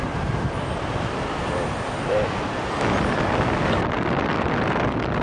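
Wind noise from airflow over the microphone of a paraglider pilot's camera in flight: a steady, dense noise heaviest in the low range, its upper hiss thinning out from about three and a half seconds in.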